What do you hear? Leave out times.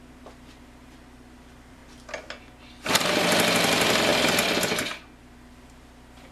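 Husqvarna 150BT leaf blower's two-stroke engine firing on fuel primed down the plug hole.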